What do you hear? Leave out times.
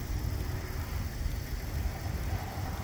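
Micro RC rock crawler's small electric motor and gears whining in short spells as it creeps up a rock face, over a steady low rumble of wind on the microphone.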